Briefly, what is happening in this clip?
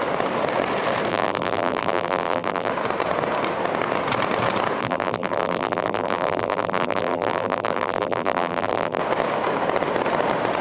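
Fireworks display going off without a break: a dense, steady crackling and popping of many shells at once.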